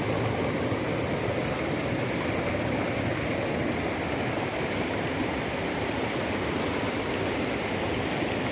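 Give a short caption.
Rushing white water of a rocky stream cascading over boulders, a steady even rush.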